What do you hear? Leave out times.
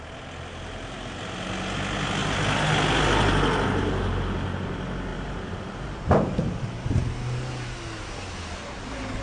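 A motor vehicle passes close by.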